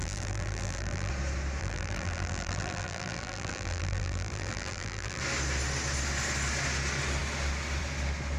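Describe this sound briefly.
Steady drone of a vehicle's engine and road noise heard from inside the cab at highway speed, with a low hum throughout.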